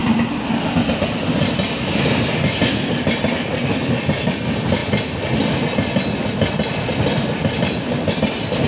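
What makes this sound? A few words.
passenger train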